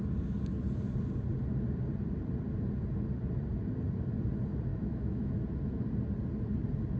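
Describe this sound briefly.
Steady low rumble of a jet airliner's engines and airflow heard inside the cabin from a window seat, during the descent.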